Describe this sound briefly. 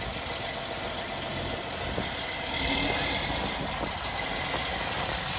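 Versatile 435 four-wheel-drive tractor's Cummins diesel engine idling steadily.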